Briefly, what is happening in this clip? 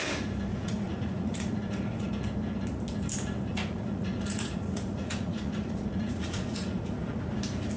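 Paper flexagon being folded and creased by hand on a wooden table: irregular crisp crackles, rustles and taps.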